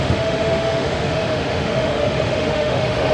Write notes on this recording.
San Francisco, Embarcadero Bart station, taking subway towards the West Oakland Bart Station, under the San Franciscan bay